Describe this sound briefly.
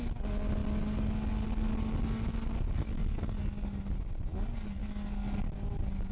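1967 Datsun 2000 roadster's 2.0-litre four-cylinder engine running hard from inside the open cockpit.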